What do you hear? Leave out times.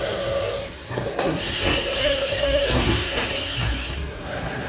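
CNC vertical machining centre running, with a steady spindle whine and the hiss of coolant jets while it cuts.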